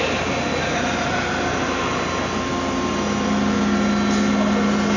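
Steady machinery hum with a low drone, whose deepest note gets louder about three seconds in.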